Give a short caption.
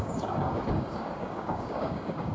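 JR West 381 series electric express train passing at speed.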